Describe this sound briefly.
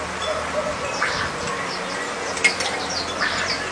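Birds calling in the background: many short, high, falling chirps.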